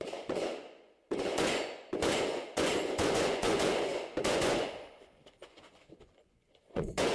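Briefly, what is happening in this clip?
Pistol gunfire from the shooter's own position in an IPSC practical-shooting stage.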